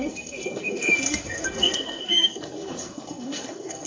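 A flock of Kasuri pigeons cooing together in a continuous low, wavering murmur. A few thin, high whistling notes sound over it in the first half.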